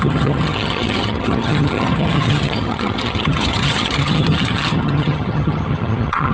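Thin plastic packaging bags crinkling and rustling as they are pulled off and handled over an open cardboard box, with two sharp clicks about two-thirds of the way through.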